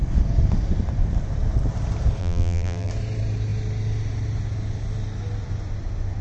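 Car's engine and tyre rumble heard from inside the cabin while driving slowly in traffic, with a steady low hum through the middle.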